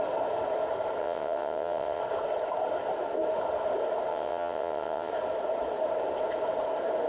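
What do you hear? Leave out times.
Steady underwater hum of a diving pool, a mechanical drone heard through the water, with a few faint ticks.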